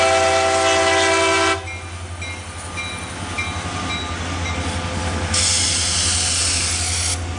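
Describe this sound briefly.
CSX freight train's diesel locomotive air horn sounding the grade-crossing signal, long, long, short, long, in a chord of several notes. Under it the locomotives' diesel engines rumble steadily as the train rolls up and passes.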